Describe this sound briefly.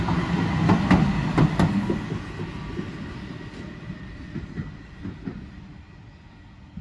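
Fenniarail Sr3 (Siemens Vectron) electric locomotive running light past at speed.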